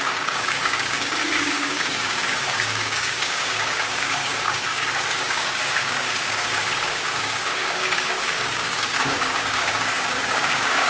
Soundscapes > Indoors
Filling a tub at Apollo Hydrotherapy Municipal Baths in Ikaria, Greece. Recorded using a Zoom H2essential recorder.